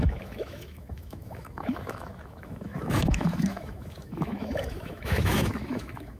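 Double-bladed paddle stroking the water from an inflatable raft: three louder strokes a few seconds apart, with fainter ones between.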